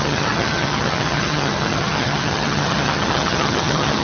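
Water rushing down a rock-slab cascade: a steady, even roar of whitewater.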